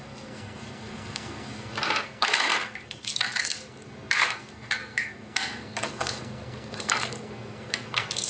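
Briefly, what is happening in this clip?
Hard plastic wardrobe panels being handled and set down.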